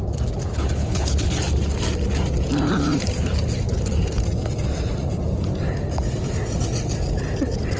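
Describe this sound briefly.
Dogs playing and chasing each other on a lawn covered in dry leaves: paws patter and rustle through the leaves, with a few short dog yelps.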